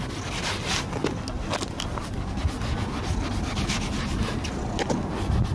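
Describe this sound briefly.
A cat's fur rubbing and brushing against the phone's microphone.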